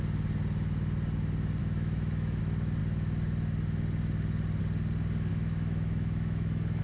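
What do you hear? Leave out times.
Triumph parallel-twin motorcycle engine and exhaust pulling steadily while riding, heard from the saddle.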